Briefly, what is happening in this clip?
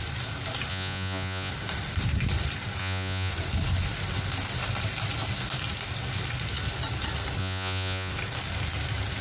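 Tadka of mustard seeds, chana dal and green chillies sizzling in hot oil in a stainless steel pan.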